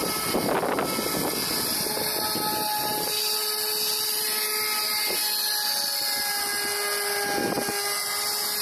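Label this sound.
RC airboat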